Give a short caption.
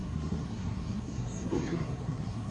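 Outdoor ambience: a steady low rumble with a faint hum, and a few faint high bird chirps now and then.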